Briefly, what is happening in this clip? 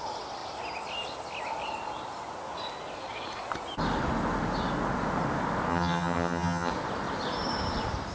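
Wild birds singing and chirping over a steady outdoor hiss.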